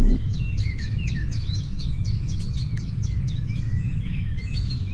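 Several small birds chirping and calling in quick, short sweeping notes, over a low rumble.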